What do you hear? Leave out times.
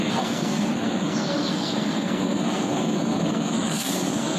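Outdoor background ambience.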